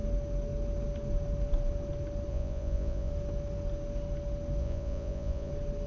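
Car driving slowly, with a steady low engine and road rumble and a constant pitched tone over it.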